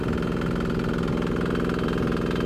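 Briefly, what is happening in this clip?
Single-cylinder 196cc four-stroke air-cooled diesel engine idling steadily, chugging evenly without misfiring, its fuel line switched over to waste motor oil as the last diesel clears the injector line.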